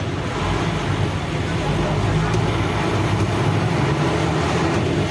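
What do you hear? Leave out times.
Steady engine and road noise heard from inside a minibus (matatu) as it moves slowly through city traffic, with voices in the background.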